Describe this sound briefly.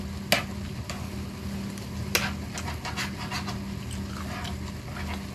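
Fingers picking through salad in a clear plastic clamshell container and the salad being eaten: scattered crinkles, clicks and crunches over a steady low hum.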